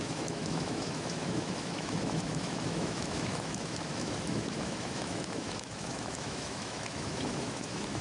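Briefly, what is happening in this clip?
Steady heavy rain hissing down, with thunder rumbling.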